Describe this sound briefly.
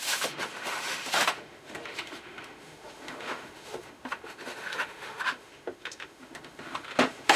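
Small plastic accessory trays and bits of a rotary-tool kit being handled: irregular clicks, knocks and short rattles.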